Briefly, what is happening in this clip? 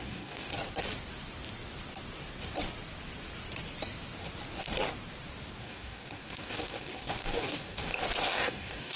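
Irregular crackling and rustling of dry twigs and leaf litter.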